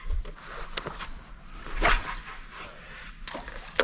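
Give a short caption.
Fishing tackle being handled during a cast: scattered clicks and rattles.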